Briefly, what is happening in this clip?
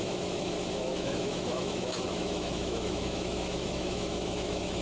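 Steady low hum and rumble.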